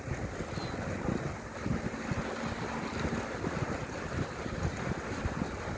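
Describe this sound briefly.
Wind buffeting a phone's microphone as it is carried along, a steady rumbling rush.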